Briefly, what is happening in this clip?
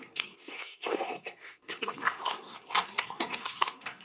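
Close-miked wet chewing of spicy bibimbap and kimchi.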